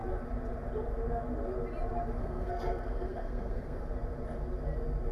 Tallinn, Baltijaam railside fence - Tallinn, Baltijaam railside fence (recorded w/ kessu karu)
hidden sounds, resonance inside two sections of a metal fence along tracks at Tallinns main train station